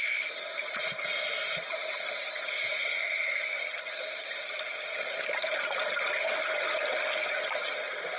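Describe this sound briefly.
Scuba diver breathing through a regulator underwater.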